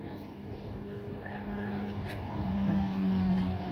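A motor vehicle's engine running with a steady low drone that grows louder in the last second or so. A short high chirp comes about halfway through.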